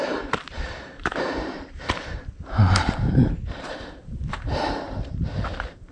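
A trail runner's heavy, close-up breathing, with footfalls on the trail striking between the breaths.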